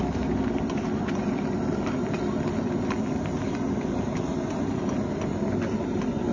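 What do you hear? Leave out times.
Halved boiled eggs frying in foaming oil on a large shallow street-stall pan, a metal spatula stirring and scraping them with scattered light clicks, over a steady low rumble.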